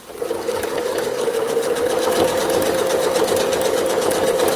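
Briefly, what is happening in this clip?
Janome Horizon 7700 sewing machine free-motion quilting.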